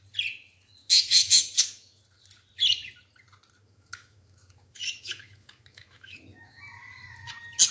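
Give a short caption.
Budgerigars chirping and chattering in many short calls.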